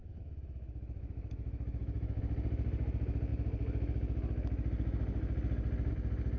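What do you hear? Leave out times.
Motorcycle engine idling with a steady, evenly pulsing low exhaust note.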